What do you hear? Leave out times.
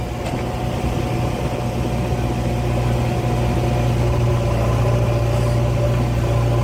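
Diesel engines running steadily.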